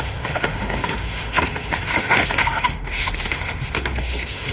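Clear plastic packaging handled and slid out of its box by hand: scattered light clicks, crinkles and scraping.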